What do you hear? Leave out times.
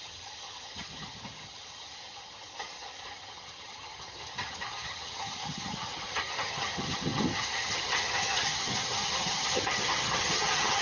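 Steam-hauled passenger train approaching.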